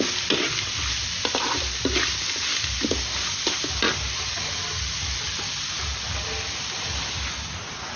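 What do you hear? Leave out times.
Small crabs and greens sizzling in oil in a steel wok, stirred with a spatula that knocks and scrapes against the pan in irregular sharp clicks.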